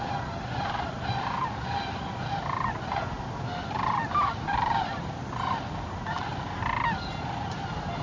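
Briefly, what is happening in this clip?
Sandhill crane flock calling.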